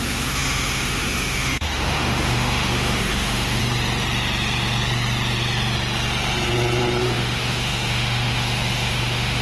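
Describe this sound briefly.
A pressure washer's small engine running steadily under the hiss of the spray jet hitting brick.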